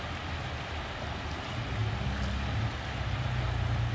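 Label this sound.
river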